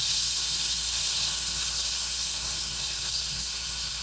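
Air suspension on a lowered VW Golf GTI Mk1 dumping air: a loud hiss of compressed air venting from the air bags as the car drops, fading slowly as the bag pressure falls.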